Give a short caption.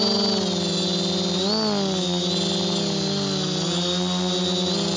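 Quadcopter's electric motors and propellers, heard from a camera on the craft.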